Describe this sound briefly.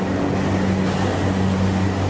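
Steady mechanical drone of commercial kitchen equipment, with a constant low hum under an even rushing noise and a few faint clicks.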